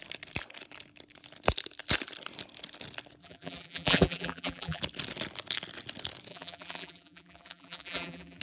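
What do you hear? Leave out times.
Foil wrapper of a Pokémon trading card booster pack crinkling and tearing as it is ripped open by hand, with sharp crackles of the foil now and then.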